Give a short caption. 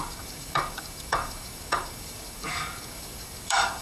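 Hammer blows on a wrench fitted to an oil drain plug.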